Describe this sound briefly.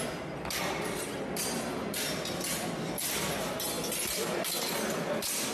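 Steel training longswords clinking and clashing from many sparring pairs in a reverberant sports hall.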